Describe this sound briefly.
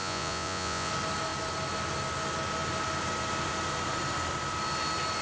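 John Deere combine harvester running steadily, a low rumble with a constant high whine over it, while its hydraulics fold the corn head.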